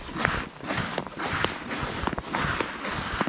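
Boots walking on thin, frost-covered first ice, each step a short crunch at a steady walking pace of about one and a half steps a second.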